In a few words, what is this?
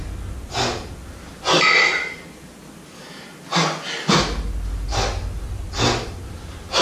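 breathing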